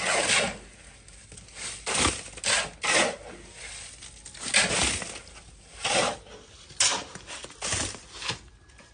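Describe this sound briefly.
Steel shovels scraping across a concrete floor and scooping wet gravel mix by hand, in repeated, irregular strokes with the gravel rattling off the blades. Two shovellers work at once, so the strokes overlap.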